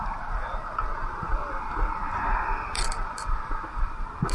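A few sharp clicks about three seconds in and again near the end, over a faint steady hiss.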